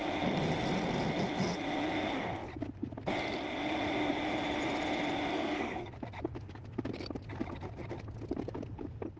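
Metal lathe turning a step into a 4140 steel block: steady cutting noise with a whine over the running machine, dipping briefly about three seconds in. From about six seconds in, irregular clicks and scrapes take over, then the sound drops away near the end.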